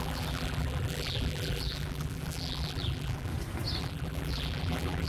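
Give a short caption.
Small birds chirping over and over in short high notes.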